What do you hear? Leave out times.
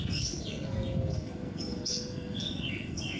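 Sooty-headed bulbuls (kutilang) calling: a dense, continuous chatter of rapid high chirps, with a few short lower whistled notes scattered through.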